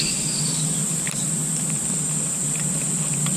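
Steady high-pitched drone of insects, crickets or cicadas, with a faint low hum beneath and one sharp click about a second in.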